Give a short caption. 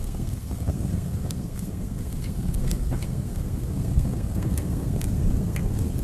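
Fireplace fire burning: irregular crackles and pops over a steady low rumble of the flames.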